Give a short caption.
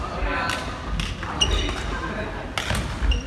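Badminton play in a large sports hall: sharp, irregular racket strikes on the shuttlecock and players' footsteps on the wooden court floor, among people's voices.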